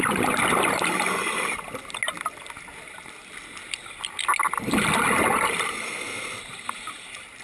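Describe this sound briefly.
Scuba regulator exhaust underwater.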